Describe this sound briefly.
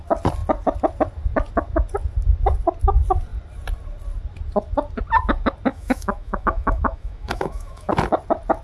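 Domestic hens clucking in quick runs of short, repeated clucks.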